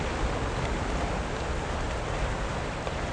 白沙灣 Sanzhi Dist., New Taipei City - The sound of the waves